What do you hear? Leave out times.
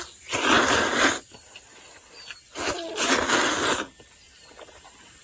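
A person slurping noodles: loud bursts of sucking noise, about seven in all.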